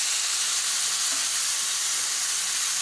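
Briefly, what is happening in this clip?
Masala frying in a pan: a metal spatula clinks against the pan a few times.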